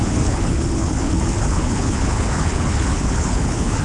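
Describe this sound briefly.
Steady, loud rush of wind over a wing-mounted camera's microphone on a Duo Discus glider in flight under aerotow.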